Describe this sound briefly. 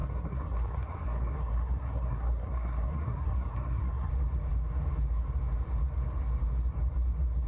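Steady rumbling noise with a strong low hum and no clear events.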